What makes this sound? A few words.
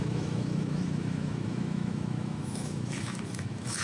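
ambience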